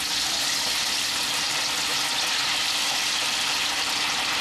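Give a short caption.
Whole chicken wings deep-frying in a wok of hot oil.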